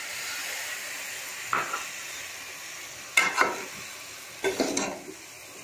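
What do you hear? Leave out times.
Mixed vegetables sizzling as they fry in a pot, stirred and scraped with a metal spoon.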